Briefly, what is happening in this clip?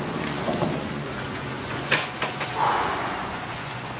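Steady low engine hum under wind on the microphone.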